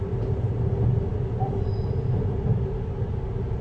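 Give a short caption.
Cab-less passenger-side running sound inside a JR Hokkaido 733 series electric multiple unit, motor car MoHa 733-1002: a steady rumble of wheels on rail with a constant hum.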